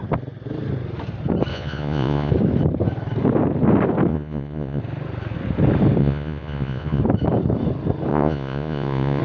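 Motorcycle engine running steadily while the bike is ridden, with uneven bursts of noise over it.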